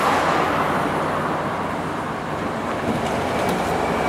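Street traffic noise: a steady mix of road noise and a low engine hum from vehicles on the road.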